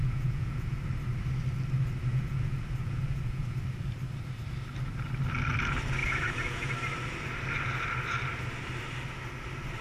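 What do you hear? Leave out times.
Airflow rushing over an action camera's microphone in paraglider flight, a steady low rumble with a higher tone that comes and goes.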